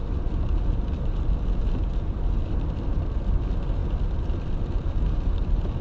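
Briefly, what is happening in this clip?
Steady low rumble of a car driving on a wet road, heard from inside the cabin: engine and tyre noise on rain-soaked tarmac.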